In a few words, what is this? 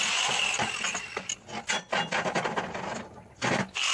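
angle grinder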